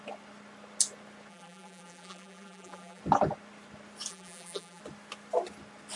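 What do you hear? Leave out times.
Hands opening a cardboard hockey card box and handling the cards inside: scattered light clicks and rustles of cardboard.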